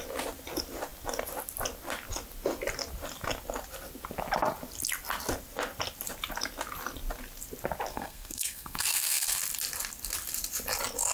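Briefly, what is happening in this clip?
Close-miked biting and chewing of flaky mini puff pastries, the crisp layers crunching and crackling.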